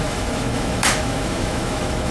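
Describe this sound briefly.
A few separate computer keyboard keystrokes: a faint click.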